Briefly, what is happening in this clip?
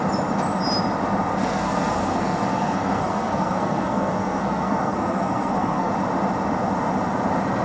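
Several heritage diesel locomotives coupled together, including a green Class 45 'Peak', engines running steadily with a held hum as they pass slowly on the line.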